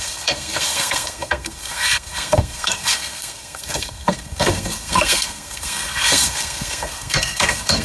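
Scattered metal clicks and knocks from work on a car's rear brake caliper: the caliper is handled and a long bar levers at it. A quick run of louder, sharper knocks comes near the end.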